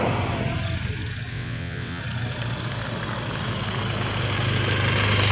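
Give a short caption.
Engines of the race's escort cars and motorbike running past slowly alongside a group of cyclists.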